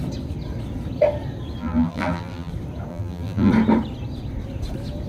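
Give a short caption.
Steady low background hum with a few short animal calls.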